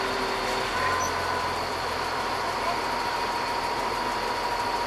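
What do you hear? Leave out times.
Caterpillar 972H wheel loader's C11 diesel engine and hydraulics running, heard from inside the cab as the bucket is raised.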